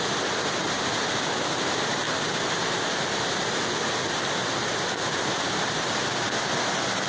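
Steady rushing of the Kuang Si waterfall's cascading turquoise water.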